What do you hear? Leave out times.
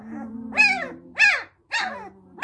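An 11-day-old Bernese Mountain Dog puppy squealing and whining in a string of short cries that grow louder.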